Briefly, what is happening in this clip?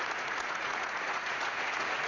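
Long, steady applause from an audience, many hands clapping together without a break.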